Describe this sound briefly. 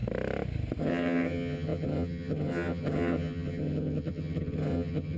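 Off-road dirt bike engines revving up and down as the bikes climb a steep rocky slope, with repeated knocks and clatter.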